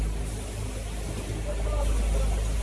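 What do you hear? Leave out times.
Automatic breathing-filter installing machine running: a steady low hum with machine noise from the robot and conveyor.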